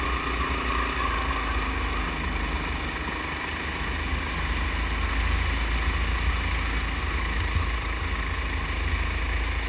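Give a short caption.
Rental go-kart's small engine running at speed on the track, its pitch rising and falling as the driver lifts and accelerates through the corners, over a heavy low rumble.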